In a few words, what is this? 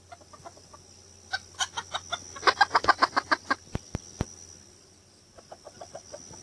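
chicken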